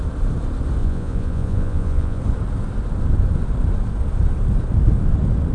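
Wind rushing and buffeting over a helmet-mounted microphone on a moving Honda Supra motorcycle, a steady low rumble with the small engine running underneath.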